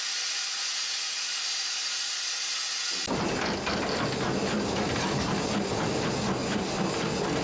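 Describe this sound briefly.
Steam locomotive 41313, an Ivatt Class 2 tank engine, running, heard from its footplate: the steady sound of the engine and its wheels on the rails.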